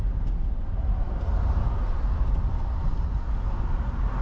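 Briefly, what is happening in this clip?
Road noise inside a moving car on a wet street: a steady low engine and tyre rumble with tyre hiss.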